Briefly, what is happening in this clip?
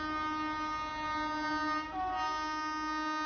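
WAP-7 electric locomotive's horn sounding several blasts.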